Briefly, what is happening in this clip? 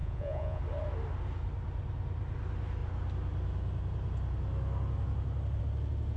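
Semi-truck cab at highway speed.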